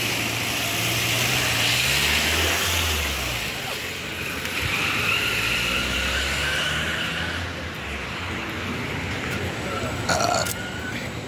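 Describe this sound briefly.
Street ambience: car engines running on the road alongside, with people's voices and an occasional knock.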